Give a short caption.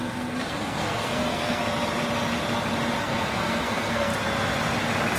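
Scania R480 tipper truck's diesel engine idling, heard muffled from inside the cab.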